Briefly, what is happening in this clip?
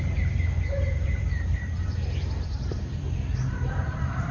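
Wild birds chirping and calling in the background: a string of short high chirps and a trill, over a steady low rumble.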